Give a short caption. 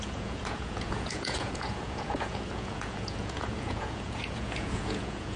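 Cat crunching dry kibble from a stainless steel bowl.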